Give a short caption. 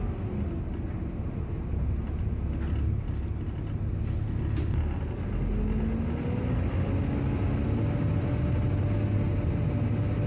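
Volvo B7TL double-decker bus's six-cylinder diesel running with its cooling fan whining over a low rumble.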